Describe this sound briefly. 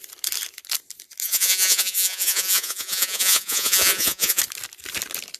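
Foil wrapper of a football trading-card pack being torn open and crinkled. First come a few scattered rustles and knocks.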